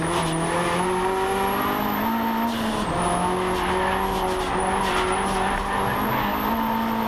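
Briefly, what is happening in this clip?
Audi TT race car's engine heard from inside the cockpit, pulling hard and rising in pitch with sudden drops at gearchanges, easing off and picking up again through the corners. A high whine climbs and falls along with the revs.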